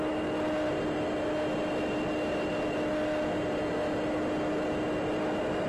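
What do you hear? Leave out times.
Electric motor and propeller of a 55-inch RC Cessna 182 model plane in flight, heard from a camera on board. It makes a loud, steady whine with small drifts in pitch over heavy rushing air noise.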